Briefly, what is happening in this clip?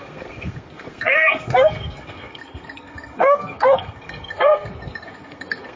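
Beagle hounds baying in short, irregular single and double bays: hounds giving tongue while working a hare's scent line.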